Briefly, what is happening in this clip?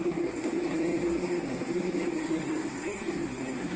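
G-scale model SD-45 diesel locomotives running a train around the garden track: a steady mechanical drone with a constant hum.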